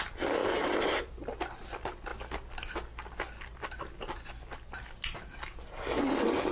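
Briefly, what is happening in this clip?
Close-miked eating.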